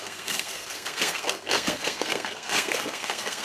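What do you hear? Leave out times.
Plastic packaging crinkling and rustling as it is handled and squeezed, from a bag of fiberfill stuffing.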